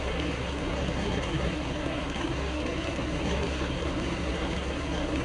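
The engine of the fork-equipped lifting machine holding the engine hoist chain, idling steadily with an unchanging hum.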